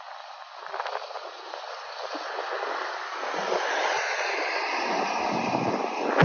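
Distant BNSF freight train's diesel locomotives approaching, a steady noise that grows louder about halfway through, mixed with wind on the microphone. A brief thump near the end.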